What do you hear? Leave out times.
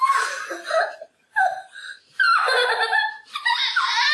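Girls laughing and squealing with excitement in short bursts.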